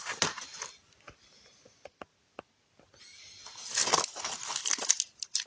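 Plastic-and-foil blister packs of lozenges crinkling as they are handled and turned over, in two bursts: a short one at the start and a longer one from about two and a half seconds in, with scattered small clicks between.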